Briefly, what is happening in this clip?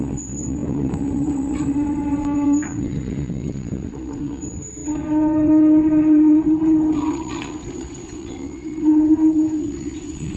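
Steel launching cradle carrying a barge rolling down slipway rails.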